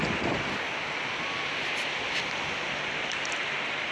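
Steady rush of sea surf with wind buffeting the microphone, and a few faint ticks.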